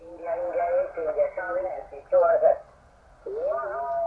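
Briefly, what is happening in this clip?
A distant amateur radio operator's voice on single-sideband from a small HF receiver's speaker on the 20-metre band, thin and narrow-band over a faint hiss.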